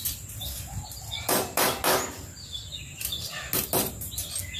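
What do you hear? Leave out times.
A wire clothes hanger being worked straight on a concrete floor, giving about ten sharp metallic knocks and clicks at irregular spacing, often in quick pairs.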